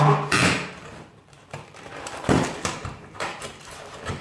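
Cardboard advent calendar door being torn and pried open by hand: a loud rip of thin card within the first second, then quieter crackling of the card and a sharp knock about two and a half seconds in.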